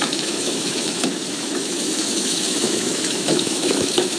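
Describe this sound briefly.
Hail and heavy rain coming down: a steady hiss of falling rain with scattered sharp clicks of hailstones striking hard surfaces.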